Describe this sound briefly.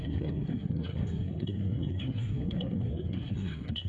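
Wind buffeting the microphone while riding along a road, a loud, steady low rumble.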